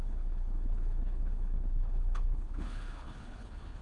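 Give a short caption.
Irisbus Crossway LE city bus running, heard on board.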